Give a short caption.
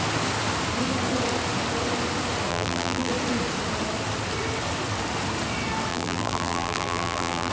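Steady rushing and churning of propeller wash at the stern of a river passenger ship as it moves off from a pier, over a low engine hum.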